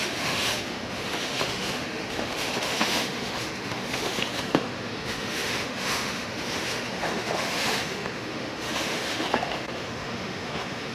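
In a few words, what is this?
plastic bag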